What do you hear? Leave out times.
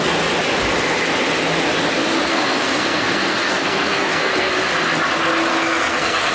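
O-gauge model train cars rolling past on three-rail track, a steady rumble of wheels on rail with a faint motor hum.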